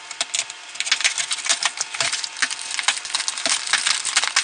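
A dull-bladed utility cutter slicing through clear packing tape along a cardboard box's seam: an irregular run of small crackling clicks and scrapes.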